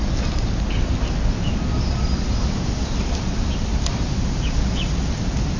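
Open-air ambience: a steady low rumble under a few faint, short bird chirps scattered through.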